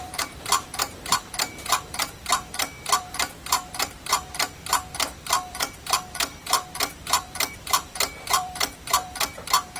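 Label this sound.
clock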